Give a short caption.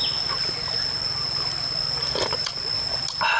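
A person eating soup: a few sharp clicks.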